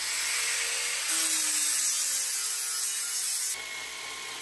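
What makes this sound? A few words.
belt grinder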